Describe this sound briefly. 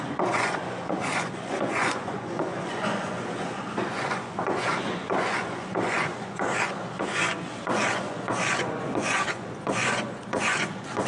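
Travisher, a curved-sole spokeshave, cutting shavings from a hollowed wooden chair seat, each push a sharp scraping slice.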